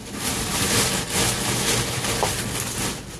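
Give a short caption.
Rustling and crinkling of packaging being handled, in irregular stretches with short pauses.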